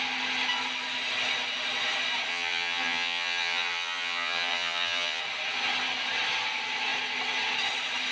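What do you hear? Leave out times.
Sawmill band saw ripping a wooden plank lengthwise as it is fed through the blade: a loud, steady cutting noise of the blade in the wood over the machine's low hum.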